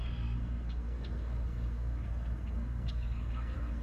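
Outdoor background sound: a steady low rumble with a few faint, short, birdlike chirps, one near the start and a couple near the end.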